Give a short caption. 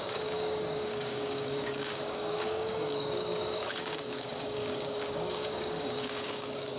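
Vacuum cleaner running over a rug, its motor holding a steady whine while the brushroll picks up crunchy debris.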